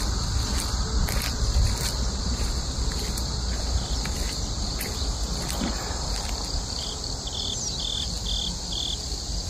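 Steady high-pitched chorus of insects, such as crickets, chirping. A run of five short, even notes comes about two-thirds of the way through, with faint footsteps and light clicks.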